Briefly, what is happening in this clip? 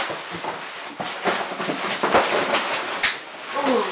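Large cardboard shipping box being handled and moved off a desk, with cardboard and bubble-wrap rustling and a few sharp knocks.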